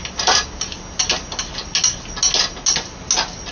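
Podium rod being twisted by hand onto the mount screw in its metal base. The turning gives a run of irregular, sharp, light clicks and ticks, a few a second.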